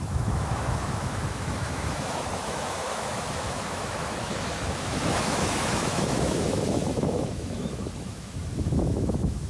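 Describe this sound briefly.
Wind rushing and buffeting over the microphone at an open car window as the car moves.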